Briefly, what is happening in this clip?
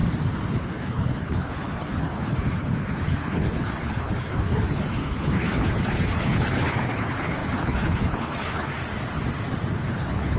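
Wind buffeting the microphone, a rough rumbling noise.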